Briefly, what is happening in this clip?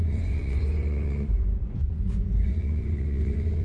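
Pickup truck engine heard from inside the cab while driving, accelerating.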